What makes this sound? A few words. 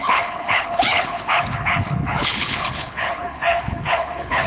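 dog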